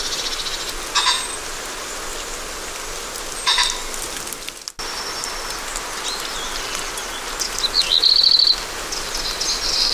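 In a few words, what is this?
kestrel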